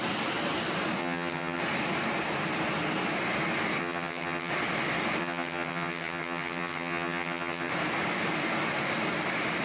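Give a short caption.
Steady rushing cabin noise of an airliner in flight.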